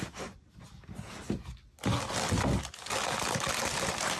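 Wrapping rustling and crinkling as a package is handled and opened: sparse and quiet at first, then busier and louder from about one and a half seconds in, with a few sharp knocks.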